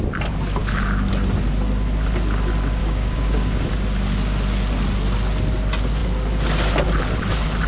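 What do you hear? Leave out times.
Compact excavator's diesel engine running steadily, heard from the operator's cab, with a few knocks and scrapes as the bucket digs through the silt and sticks of a beaver dam. Water rushes through the breach underneath.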